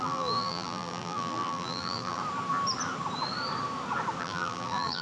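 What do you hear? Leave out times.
Forest birds calling.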